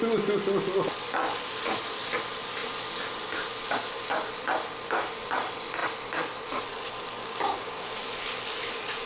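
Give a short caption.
Sauce-coated rice sizzling as it fries in a nonstick pan.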